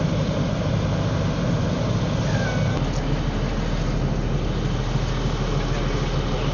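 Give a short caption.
Steady low rumble of large vehicle engines running, over city street noise. The background shifts abruptly several times.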